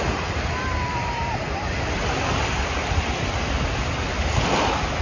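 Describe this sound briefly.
Sea waves washing onto a sandy beach, with wind rumbling on the microphone.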